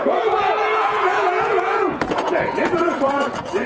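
Shouting voices of a crowd and officials, with a heavy thud about two seconds in as an axle loaded with two tractor tyres is dropped onto the concrete platform, followed by a scatter of sharp clicks.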